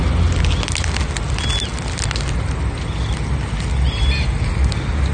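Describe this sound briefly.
Outdoor park ambience.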